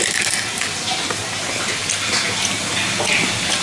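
A bite into a raw, crunchy Black Hungarian pepper: a crisp snap right at the start, then a quick run of small crackles over the first second as it is chewed.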